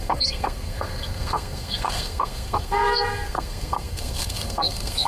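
Broody hen clucking in short, low notes every half second or so, with one longer, drawn-out note about three seconds in, while a newly hatching chick peeps high and thin at the start and again near the end.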